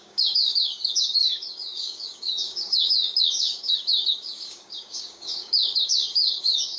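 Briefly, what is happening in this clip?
A Hume's white-eye (pleci auriventer) singing.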